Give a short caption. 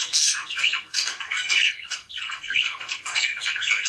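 Several budgerigars chirping and chattering continuously.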